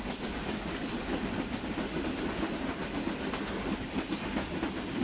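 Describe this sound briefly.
Passenger train running along the track, heard from aboard at an open coach door: a steady rumble with the wheels clattering over the rails.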